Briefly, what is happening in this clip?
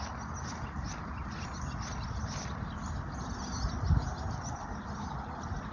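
Pond-side outdoor ambience: many short, high chirps from birds repeat throughout over a low rumble.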